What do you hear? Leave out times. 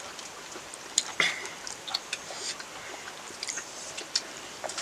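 Someone eating: faint chewing with scattered light clicks of utensils on dishes.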